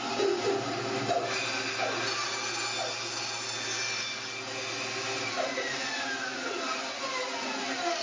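Small benchtop bandsaw starting up and cutting through a thin brass tube held in a wooden jig. A little past halfway the motor hum stops and a falling whine follows as the saw winds down.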